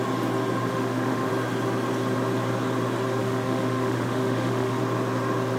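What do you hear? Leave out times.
Steady hum and water noise of a reef aquarium's pumps and circulation running.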